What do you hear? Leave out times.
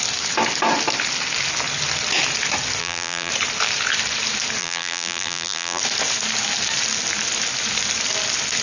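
Diced potatoes, ham and freshly cracked eggs frying in oil in a skillet: a steady sizzle with scattered crackling pops, a few louder ones standing out.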